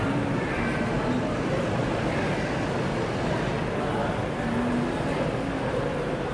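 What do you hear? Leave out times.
City street ambience: a steady wash of traffic noise with indistinct voices of passers-by.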